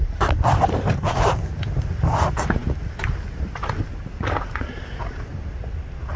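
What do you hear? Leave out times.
Footsteps on dirt and gravel with rustling handling noise.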